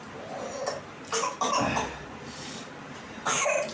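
A person coughing in two short bouts, about a second in and again near the end.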